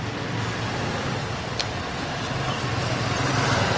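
A motor vehicle engine running in steady street traffic noise, growing louder toward the end.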